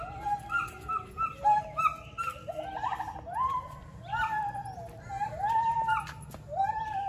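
Several gibbons calling together: repeated whooping hoots, each sliding up in pitch and then held, with voices at different pitches overlapping and a quick run of climbing notes about two and a half seconds in.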